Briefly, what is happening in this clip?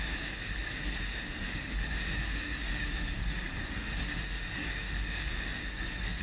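Steady wind rush over a helmet-mounted action camera's built-in microphone at motorway speed, with the even drone of a Yamaha FZ6 Fazer's inline-four engine holding a constant cruise.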